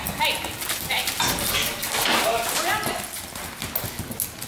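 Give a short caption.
A horse galloping on arena dirt, its hoofbeats running through a barrel-racing pattern, with indistinct human voices over them.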